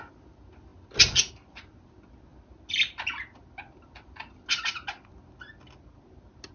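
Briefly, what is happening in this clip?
Lovebirds chirping in a nest box.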